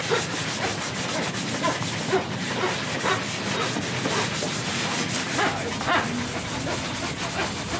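Hand rasp and sandpaper scraping along a hickory stickball stick in repeated, uneven strokes, smoothing its edges so the wood won't splinter.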